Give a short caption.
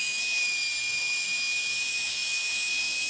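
Small Katsu quarter-inch trim router running at a high, steady whine as its 2.5 mm bit routes a bow-tie recess in wood. The pitch dips slightly now and then.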